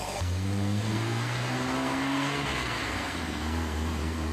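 Car engine running through its exhaust with a gentle rev: the pitch climbs for about two seconds, drops back, then holds steady at a low rumble.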